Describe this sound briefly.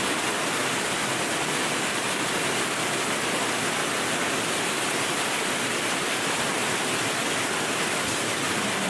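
Torrential cloudburst rain pouring steadily, a dense, even hiss.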